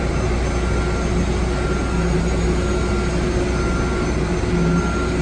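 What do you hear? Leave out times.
Steady outdoor background rumble with a faint mechanical hum.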